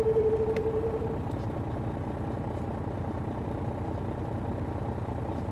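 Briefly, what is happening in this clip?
Detroit Diesel Series 60 diesel engine of a 2002 MCI D4500 coach, heard from on board, running steadily.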